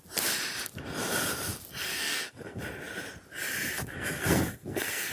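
Irregular rustling and scraping noises, each under a second long, from a knife cutting and pulling through caribou hide and meat while the carcass is being field dressed.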